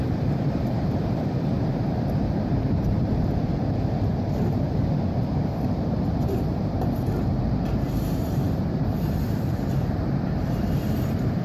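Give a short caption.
Ocean waves breaking on the beach: a steady, low rushing noise with no distinct breaks.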